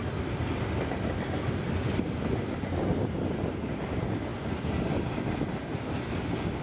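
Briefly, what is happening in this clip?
Freight train tank cars and flatcars rolling past close by: a steady rumble of steel wheels on the rails with clickety-clack over rail joints.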